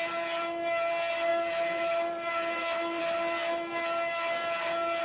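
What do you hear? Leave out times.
Multi-head CNC wood carving machine running: its router spindles give a steady high whine while the bits cut into rotating wooden spindle blanks, with a rasp of cutting wood that swells and eases repeatedly.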